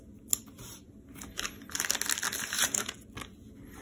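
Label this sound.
plastic sleeve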